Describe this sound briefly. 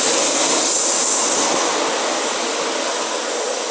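LNER Azuma (Hitachi Class 800-series) train running along the platform.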